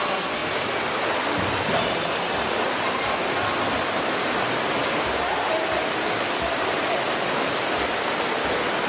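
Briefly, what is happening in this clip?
Swimmers splashing as they race down the lanes of an indoor pool: a steady wash of churning water.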